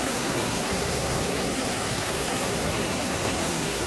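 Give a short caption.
A waterfall's steady, dense rush of falling water.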